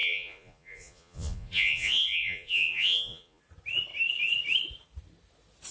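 Male common iora (sirtu) calling loudly in runs of short, sliding whistled notes, with four quick rising whistles in a row about three and a half seconds in.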